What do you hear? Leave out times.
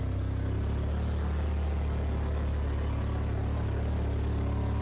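Side-by-side UTV engine running as it drives a rough dirt trail, heard on board as a loud, steady low drone.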